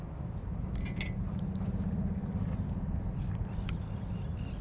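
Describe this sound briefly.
Steady low outdoor rumble with a few light clicks and ticks from a fishing reel and rod being handled as the baited line is let down.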